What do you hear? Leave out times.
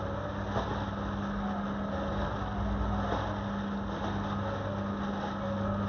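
A steady low mechanical hum, with the faint rustle and squish of a plastic-bag-covered hand tossing shredded chicken, lemon slices and sauce in a stainless steel bowl.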